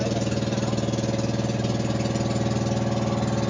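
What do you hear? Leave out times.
Outrigger boat's engine running steadily under way, an even drone that does not change in pitch or level.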